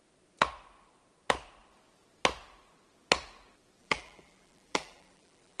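A wooden baton striking the spine of a Skrama bush knife seven times, about once a second, driving the blade down through a piece of firewood to split it. The last three blows are a little quieter than the first four.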